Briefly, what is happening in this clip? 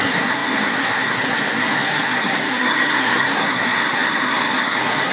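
Eurofighter Typhoon's twin EJ200 turbofans heard from inside the rear cockpit: a steady whine and rush at low taxi thrust as the jet rolls out and taxis after landing.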